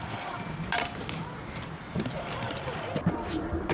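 Stunt scooter's wheels rolling on a concrete skatepark bowl, with a sharp metallic clack about half a second in and another near the end as the scooter strikes the concrete on a trick and landing.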